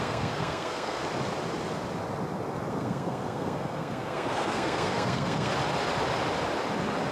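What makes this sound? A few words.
ocean waves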